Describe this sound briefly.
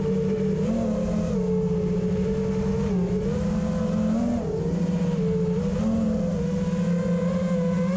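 Brushless motors and propellers of a 5-inch racing quadcopter (Johnny's 2207 2700 kV motors) whining in flight.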